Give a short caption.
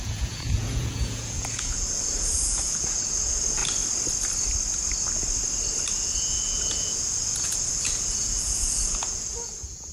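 Chorus of crickets and other insects.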